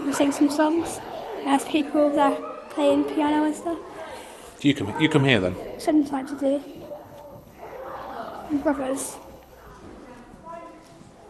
Efford Walk Two: Going to church - Going to church
Plymouth, UK